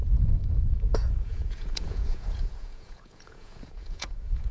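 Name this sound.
wind noise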